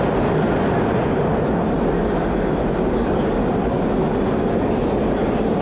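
Vintage BMT Standard subway car running, heard from inside the car: a loud, steady noise of wheels on rails and traction motors.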